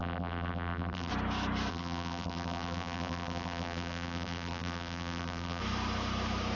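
A vehicle engine idling: a steady low hum.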